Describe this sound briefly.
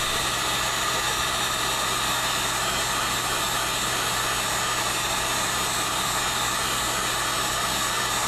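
Heat gun blowing hot air in a steady hiss, softening single-wall 3D-printed plastic supports.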